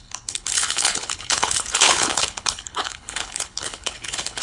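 Trading-card booster pack wrapper crinkling and tearing as it is ripped open by hand: a run of sharp crackles, loudest about two seconds in.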